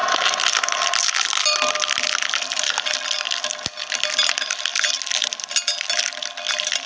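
Twin-shaft blade shredder crunching gumballs and their plastic bag: a dense, irregular run of sharp cracks and crunches as the candy shells break between the blades.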